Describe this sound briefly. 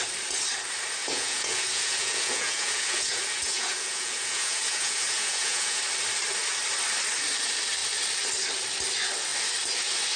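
Sliced pointed gourd and potatoes sizzling in mustard oil in a metal karai while a spatula stirs them, clicking and scraping against the pan.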